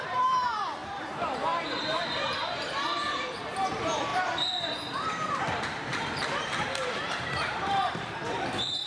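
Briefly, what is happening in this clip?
Basketball being dribbled on a hardwood gym floor, with sneakers squeaking and voices of players and onlookers echoing in a large hall.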